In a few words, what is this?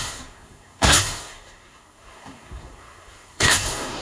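nail gun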